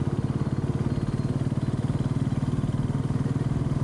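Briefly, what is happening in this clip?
Royal Enfield Classic 350's single-cylinder engine running steadily under way, heard from the rider's seat.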